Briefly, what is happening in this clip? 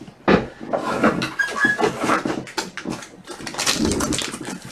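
Trading cards, plastic card sleeves and pack packaging being handled on a desk.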